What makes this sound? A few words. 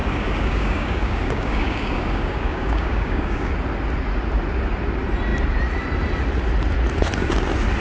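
vehicle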